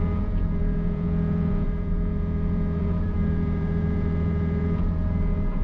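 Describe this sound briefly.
Takeuchi excavator's diesel engine running steadily under load, heard from inside the cab, with the hydraulics working the boom and bucket against a concrete catch-basin box.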